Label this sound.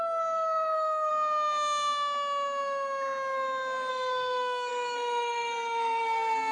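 siren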